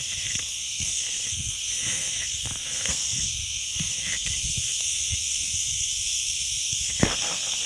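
A dense chorus of insects in pine trees shrilling steadily without a break. Soft low thumps sound underneath, with a short louder one near the end.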